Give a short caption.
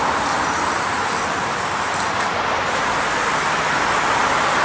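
Steady traffic noise that swells and eases slowly.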